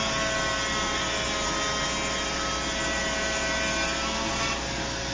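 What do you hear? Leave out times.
Rotary power-carving tool with a small sanding drum sanding balsa wood, a steady motor whine over the hiss of the sanding, together with the vacuum drawing the dust off at the tip.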